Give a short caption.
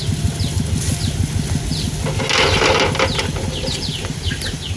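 Water splashing as hands wash something in a bowl.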